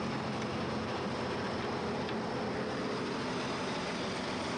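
Heavy diesel engine running steadily at a constant speed, a continuous low drone with no change in pitch.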